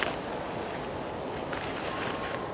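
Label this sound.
footsteps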